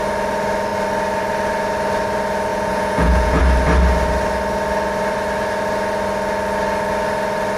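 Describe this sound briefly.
Rubber hammer tapping the dented steel sheet metal around a Triumph TR250's headlight recess, working the punched-in panel back out.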